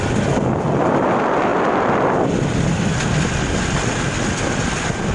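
Wind buffeting the microphone over the steady running of a motorcycle with a sidecar on the move, with a stronger gust lasting about two seconds near the start.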